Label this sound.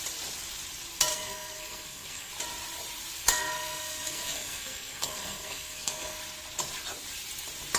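frying food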